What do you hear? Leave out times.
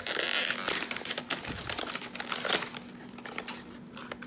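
Foil and cardboard trading-card packaging crinkling and tearing in the hands as a jumbo pack of football cards is opened from the bottom and the stack of cards is slid out, with many sharp crackles and short rustles.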